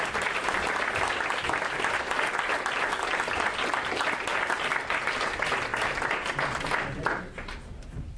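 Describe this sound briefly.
Audience applauding.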